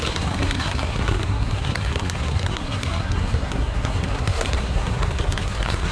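Rain falling on a city street, with many scattered ticks of drops over a steady low rumble.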